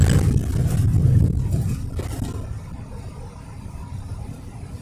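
Car driving on a wet highway, heard from inside the cabin: steady engine and tyre rumble, louder for the first couple of seconds. A windshield wiper swishes across the glass near the start and again about two seconds in.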